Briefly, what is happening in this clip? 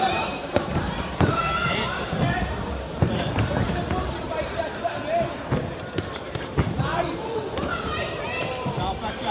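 Thuds of boxing gloves landing and feet moving on the ring canvas.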